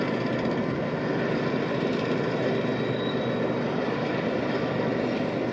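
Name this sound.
freight train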